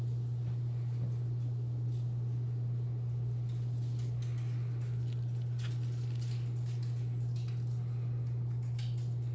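Coolant glugging and splashing as it pours from a plastic jug into a radiator filler neck, in scattered irregular gurgles. A steady low hum runs underneath and is louder than the pouring.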